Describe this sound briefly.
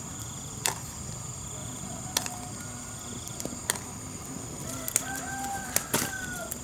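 Rural ambience: a small wood fire crackling with scattered sharp snaps, over a steady high insect drone.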